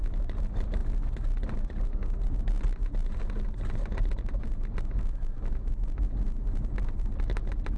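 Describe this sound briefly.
Vehicle driving heard from inside the cab: a loud, steady low engine and exhaust rumble under road noise, with many small rattles and knocks.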